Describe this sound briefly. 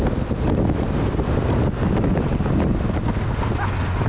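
Heavy wind buffeting on the microphone over a side-by-side UTV's engine running at speed across sand.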